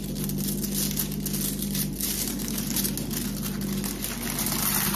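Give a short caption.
Aluminium foil crinkling and rustling as hands roll and fold it tightly around a wrap, coming and going, over a steady low hum.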